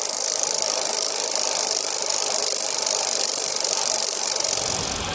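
Bicycle freehub ticking rapidly and evenly as the rider coasts, a fast high-pitched ratchet buzz that fades near the end.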